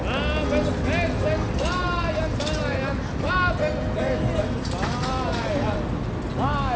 Rosenthaler Platz, Kiosk - crazy singer, by deddy has gone
04.03.2009 19:00
by deddy has gone, no longer johnny cash at this place, now here's a construction site. a crazy guy is singing weird things.
Berlin, Deutschland, 4 March 2009, 19:00